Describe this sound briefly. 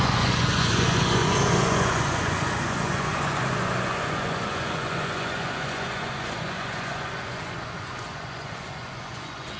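A motor vehicle driving past on the road.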